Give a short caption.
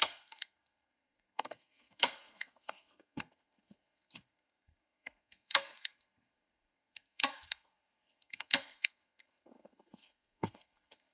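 Manual staple gun firing staples through felt insulation into a wooden door.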